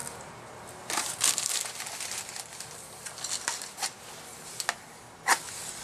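Crackling and clicking of a matchbox and match being handled, then a single sharp scrape of a match being struck about five and a half seconds in, the loudest sound.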